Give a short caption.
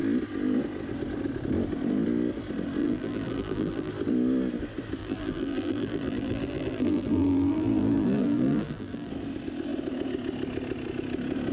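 Off-road dirt bike engine being ridden, its note rising again and again as the throttle is opened, with short drops between the pulls.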